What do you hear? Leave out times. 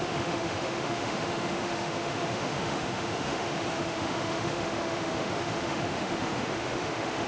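Case IH 8230 combine harvester running under load while harvesting corn: a loud, steady machine noise of engine and threshing.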